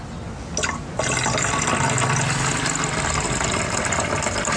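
Liquid poured from a plastic tub into the narrow neck of a plastic pump-sprayer bottle, filling it with a steady splashing pour that starts about a second in, just after a brief knock.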